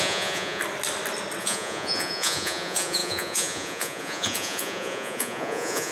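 Table tennis balls clicking off bats and tables in a rally, a string of short, sharp clicks at irregular spacing with a louder one at the start. More clicks come from rallies on neighbouring tables.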